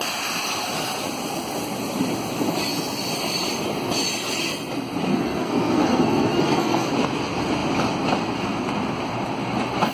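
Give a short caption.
Rotem 2005-series electric multiple-unit train rolling past slowly as it arrives, a steady rumble of wheels on rail that swells and eases.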